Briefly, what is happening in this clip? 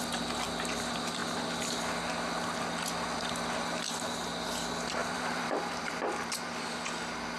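Crunching and chewing of crispy deep-fried chicharong bulaklak (pork mesentery), with many short sharp crackles as the fried pieces are bitten into and torn apart by hand.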